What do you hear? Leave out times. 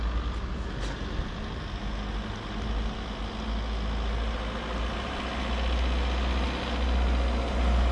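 City street traffic: motor vehicles passing over a steady low rumble.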